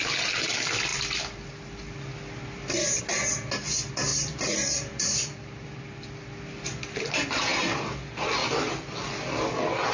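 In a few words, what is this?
pouring and stirring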